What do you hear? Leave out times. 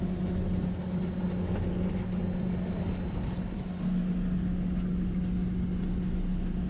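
Nitehawk street sweeper truck on an Isuzu cabover chassis running steadily while it sweeps, heard from inside the cab: a strong, steady hum over a low rumble.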